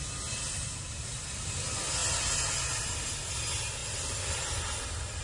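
Batik Air Airbus A320's jet engines running as the airliner rolls past close by on the ground: a loud steady rush with a faint whine, swelling to a peak about one and a half to two and a half seconds in.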